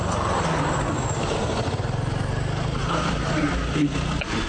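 Motorbike engine running steadily under way, with road and traffic noise. A short knock about four seconds in.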